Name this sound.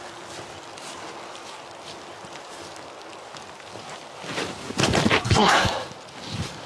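footsteps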